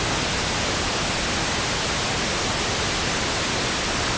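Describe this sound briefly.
Loud, steady static hiss like white noise, unchanging throughout, with no voice to be heard.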